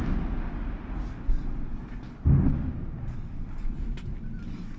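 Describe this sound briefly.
Gunfire inside a large concrete hall: about ten sharp rifle shots in an irregular series, each echoing.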